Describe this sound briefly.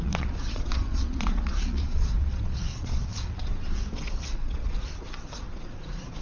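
Footsteps of a person walking on a paved street, irregular scuffing and clicking steps.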